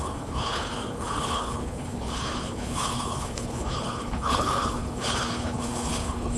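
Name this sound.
breathing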